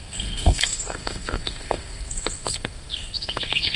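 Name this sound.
fishing reel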